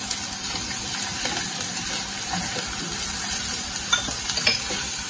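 Chopped onion frying in hot coconut oil in a saucepan, a steady soft sizzle, with a couple of light ticks from the silicone spatula stirring it.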